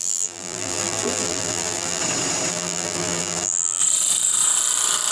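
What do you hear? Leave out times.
Bench grinder wheel grinding a mild steel lathe tool blank, a high-pitched hiss as the metal is pressed to the wheel while shaping the top rake of a left-hand tool.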